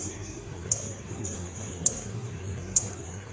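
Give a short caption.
House sparrows chirping.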